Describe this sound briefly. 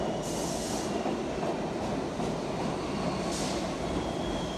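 R142 subway train pulling into a station.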